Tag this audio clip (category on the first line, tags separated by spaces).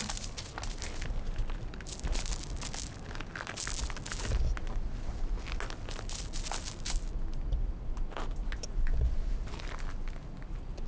Sound effects > Animals
Rode Early-morning NT5-o gravel 81000 Omni France City August Single-mic-mono night Mono 2025 Albi Tarn frog Occitanie hopping NT5o FR-AV2 Tascam